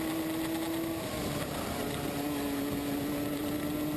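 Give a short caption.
Racing kart engine heard from on board, running hard: one loud engine note that climbs steadily on the straights and drops sharply about half a dozen times as the driver lifts off for corners.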